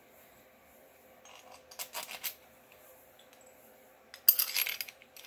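Small metal clicks and clinks as bolts and the water pump cover are handled and fitted onto a motorcycle engine by hand, in two short bursts, the louder one about four seconds in.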